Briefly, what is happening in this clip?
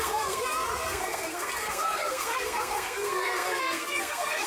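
Many schoolchildren's voices overlapping at once, a steady hubbub of chatter and calls with no single voice standing out.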